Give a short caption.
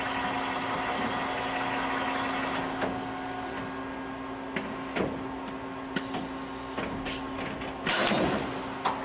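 Automatic bar loader on a CNC lathe feeding stock.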